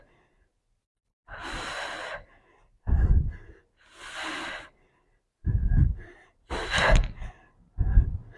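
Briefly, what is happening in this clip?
A woman breathing hard from exertion during a dumbbell split-squat set, heard close on a clip-on microphone.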